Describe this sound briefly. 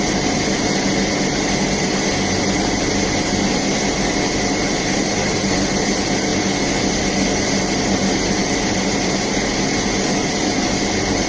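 Steady room noise: an even hiss with a constant machine-like hum, as from a fan or air conditioner running, unchanging throughout with no distinct events.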